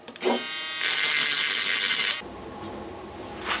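Handheld rotary mini-drill spinning up to a high whine and grinding burrs off a steel axe head, then cutting off suddenly about two and a half seconds in.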